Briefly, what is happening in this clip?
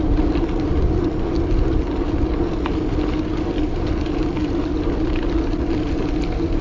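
Bicycle riding noise: tyres rolling with a steady hum over rushing noise, with scattered small clicks and rattles.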